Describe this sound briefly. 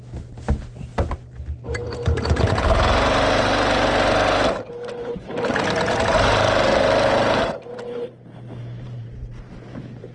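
Brother PQ1500SL straight-stitch sewing machine stitching fast in free-motion quilting, in three runs.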